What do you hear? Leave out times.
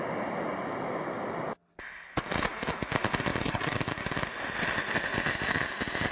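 MIG welding arc on aluminum, crackling. It runs in two stretches.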